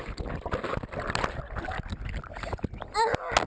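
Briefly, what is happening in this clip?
Pool water splashing and churning around a camera taken into a swimming pool.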